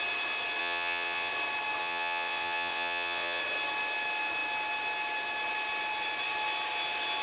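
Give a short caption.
Steady, loud machine whine made of many high, steady tones over a hiss.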